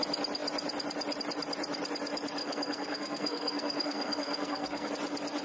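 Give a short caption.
Milling machine's face-milling cutter taking a heavy cut in steel: a steady cutting noise with a rapid regular pulse, a low hum and a high whine.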